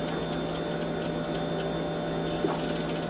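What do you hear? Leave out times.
Ground venison starting to sizzle in a skillet on an electric coil burner: irregular clusters of faint crackles and pops, with a few sharper ticks, over a steady low hum.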